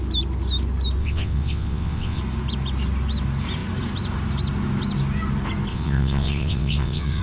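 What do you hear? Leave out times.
Ducklings peeping: short, high chirps in quick runs of several.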